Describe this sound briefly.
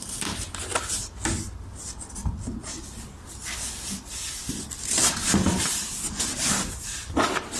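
Hands rubbing and rustling a van seat's upholstery cover as it is pulled over and pressed closed, with scattered light clicks from its plastic clip strips.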